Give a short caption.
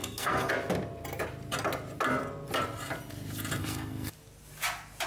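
Workshop tool noise on motorbike parts: runs of quick scraping and clattering strokes.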